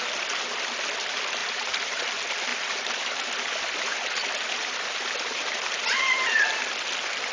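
Water spraying from a worm-shaped toy lawn sprinkler, a steady hiss. About five and a half seconds in, a short high-pitched voice cries out briefly.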